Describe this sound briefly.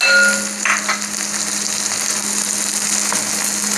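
Mashed potatoes with tomato and oil sizzling in a hot wok while a spatula stirs and scrapes through them.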